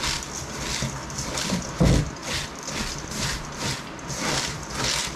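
Salted shredded cabbage being kneaded and squeezed by hand in a stainless steel bowl, a wet crunching rustle with each squeeze, about two a second: the salt is being worked in to draw out the juice for sauerkraut. One low thump about two seconds in is the loudest sound.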